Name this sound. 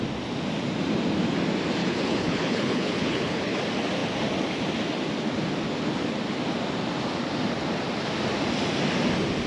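ocean waves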